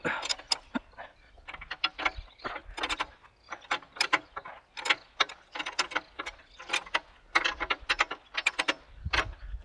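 Hand ratchet wrench clicking in short runs of rapid ticks, over and over, as bolts on the tractor's loader frame are turned.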